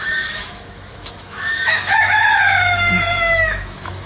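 A rooster crows once, a long call starting a little over one and a half seconds in that slowly falls in pitch, with a few short calls before it.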